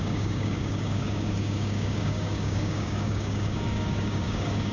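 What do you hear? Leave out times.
Floatplane's propeller engine running steadily, heard from inside the cabin as a loud, even drone.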